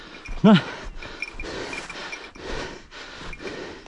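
Footsteps and rustling through brush at a steady walking pace, with heavy breathing, and one short shouted call a little under a second in.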